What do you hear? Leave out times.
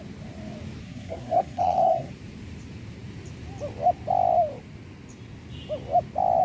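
Spotted dove (tekukur) cooing.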